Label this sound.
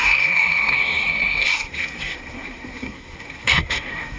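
squeal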